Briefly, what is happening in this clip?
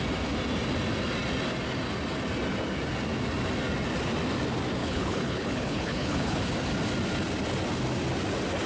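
Union Pacific manifest freight train's cars, boxcars and lumber-loaded centerbeam flatcars, rolling past at track side: a loud, continuous rumble and clatter of steel wheels on the rails.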